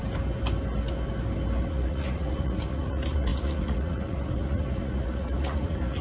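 Sparse light clicks and scrapes of small screws being worked out of a laptop's bottom cover with a small screwdriver and fingers, over a steady faint hum.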